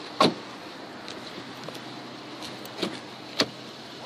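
A loud sharp thump about half a second in, then a few lighter clicks near the end as a car door is unlatched and swung open. The idling engine of the Chrysler 300, a quiet V6, hums faintly underneath.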